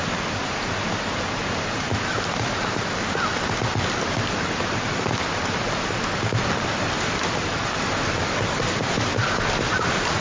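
Footsteps crunching through snow on the forest floor, with small twigs snapping underfoot: irregular clusters of crunches and clicks beginning about two seconds in, over a steady hiss.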